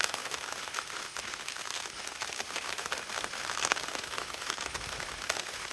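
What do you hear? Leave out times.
Heavy rain falling, a steady dense patter of many small drop impacts.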